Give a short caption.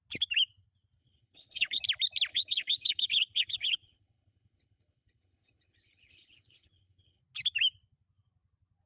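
Sooty-headed bulbul calling.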